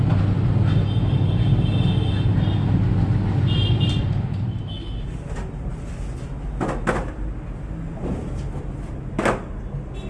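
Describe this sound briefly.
Commercial dough mixer running, its beater churning stiff dough in a steel bowl with a steady low hum.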